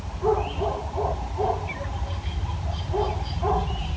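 A series of short, hoot-like animal calls: several in quick succession in the first two seconds and two more a little after three seconds, over a low, steady rumble. Faint, high bird chirps come in near the end.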